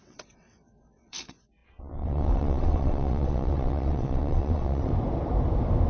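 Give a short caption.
Steady road and engine noise of a car driving on a highway, heard from inside the car, with a few sharp clicks along the way.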